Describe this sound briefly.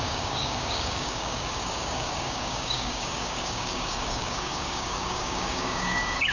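Steady background hiss with scattered faint high chirps.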